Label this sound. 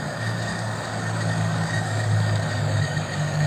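engine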